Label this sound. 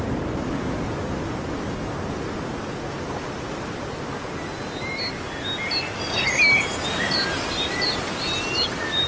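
toilet flush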